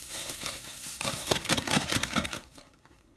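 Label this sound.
plastic bag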